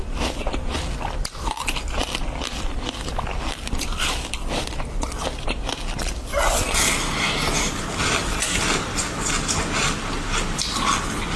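Close-miked chewing and biting of food, with irregular sharp clicks. About six seconds in it changes to a denser, steadier crackling chew of a second food.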